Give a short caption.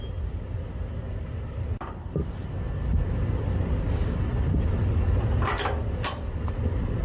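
Steel tire irons knocking, clanking and scraping against an Allis-Chalmers tractor's steel wheel rim as the tire bead is levered onto it by hand: scattered metal knocks.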